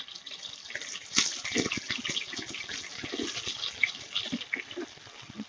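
Green chillies and sliced onion sizzling and crackling in hot oil in a kadai. The sizzle grows louder about a second in as a spatula stirs them.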